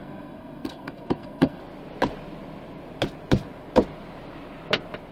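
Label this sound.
monkey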